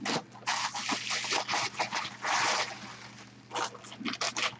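Bubble wrap and a small zip-top plastic bag of pipe tobacco crinkling and rustling as they are handled. The sound comes in irregular bursts of a second or so, with short pauses between.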